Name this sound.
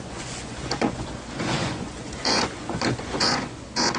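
clothing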